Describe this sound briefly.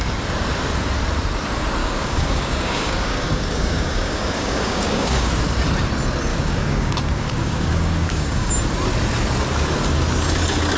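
Wind noise buffeting a GoPro's microphones during a road-bike ride in city traffic.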